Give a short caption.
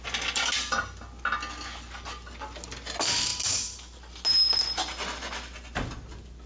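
Steel clanks and knocks from the cut frame rails of a Ford F100 pickup as the shortened rear section is rolled forward and worked against the front section to line up the cut.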